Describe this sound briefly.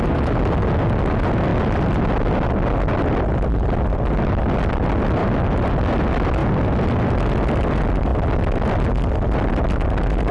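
Loud, steady wind rush on the microphone of a camera mounted on a racing bicycle at speed.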